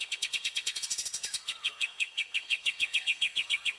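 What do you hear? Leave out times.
Kapas tembak, a bulbul, singing.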